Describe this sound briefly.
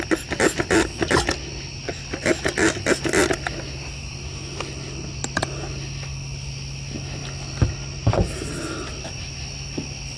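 Hand spray bottle squirting in two quick runs of pumps, rinsing sodium metabisulfite off a stirring spoon into the solution, followed later by a single sharp click. A steady high-pitched whine runs underneath.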